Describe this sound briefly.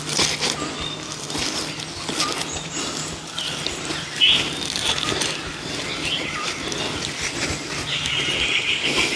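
Small birds chirping in repeated quick runs of short falling notes, with a few sharp clicks among them.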